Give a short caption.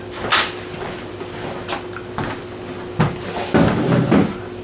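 Plastic clicks and clunks of a Bugaboo Cameleon3 stroller seat being unclipped and lifted off its frame.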